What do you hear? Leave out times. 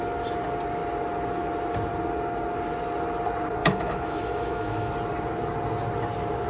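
Steady machine hum with a held tone.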